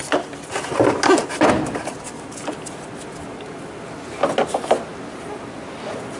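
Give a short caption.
Intermittent clunks, clicks and scrapes of a car battery being set down in its tray and its cable and hold-down hardware being handled in the engine bay.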